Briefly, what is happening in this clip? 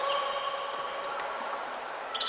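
Basketball in play on a hardwood court: sneakers squeaking and the ball bouncing, in an echoing sports hall.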